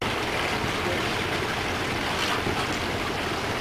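Steady rushing noise of a catamaran under way on calm water: water and wind noise on the camera microphone, cutting in suddenly just after the start.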